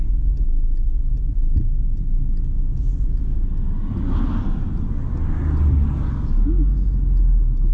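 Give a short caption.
Car driving, heard from inside the cabin: a steady low engine and road rumble.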